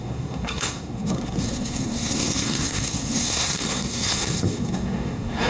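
A sharp click, then a soldering iron melting solder into a joint on a sound card's circuit board, the flux sizzling and hissing for a few seconds with a short swish near the end.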